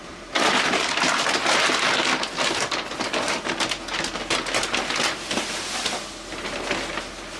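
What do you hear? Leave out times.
A few light knocks of plastic trays being handled.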